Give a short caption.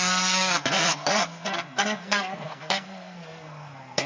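Citroën DS3 rally car engine at full throttle, its pitch climbing and dropping in steps through the gear changes over several passes.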